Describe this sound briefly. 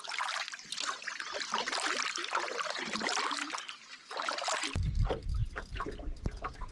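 Canoe paddle strokes in calm water.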